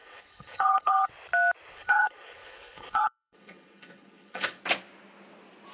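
Phone keypad dial tones as a number is dialled: six short two-note touch-tone beeps at uneven intervals over about three seconds. After them comes a steady low hum, with two sharp clicks in quick succession.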